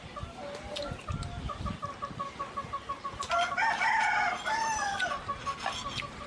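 A rooster crows once, about three and a half seconds in, over a steady run of fast, even high chirps.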